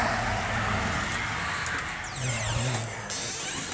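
A road vehicle going past: a steady rush of tyre and engine noise, with a falling pitch a little past the middle as it passes.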